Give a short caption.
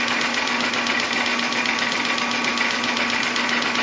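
Metal lathe running steadily, turning down a piece of rod held in an R8 collet. The motor and drive make a constant hum with a steady low tone.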